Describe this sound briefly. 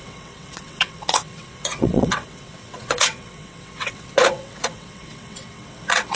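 Stick (arc) welder laying a series of short tack welds on scrap steel.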